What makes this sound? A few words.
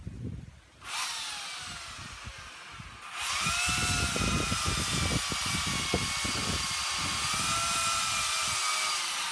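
chainsaw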